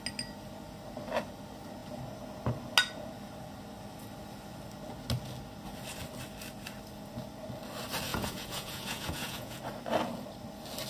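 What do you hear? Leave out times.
Kitchen knife cutting bacon on a plastic cutting board: sawing strokes through the meat and quick runs of blade taps against the board as it is diced, with a few louder single knocks.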